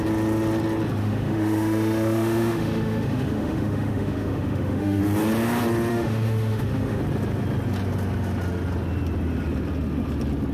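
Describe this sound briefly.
Engines of open-wheel dirt-track race cars running at close range.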